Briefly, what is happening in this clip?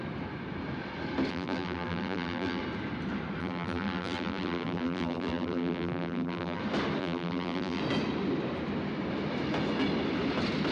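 French local steam train rolling along the track as it departs, its wheels clicking sharply over the rail joints with light metallic squeaks.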